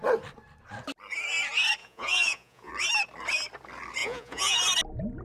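A puppy yelps once, then piglets squeal in a run of short, shrill calls for about four seconds.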